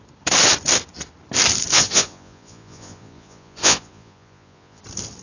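Handling noise on a phone: four short rubbing scrapes against the microphone, the third one brief and sharp.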